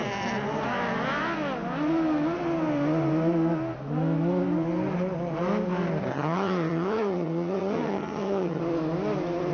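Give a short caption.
Autocross race car engines revving hard, their pitch rising and falling over and over as the cars accelerate and lift through the turns.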